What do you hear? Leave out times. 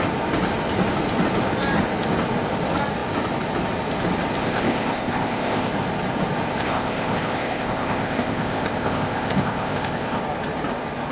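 Heritage diesel locomotive hauling a train past, its engine running steadily with rail noise.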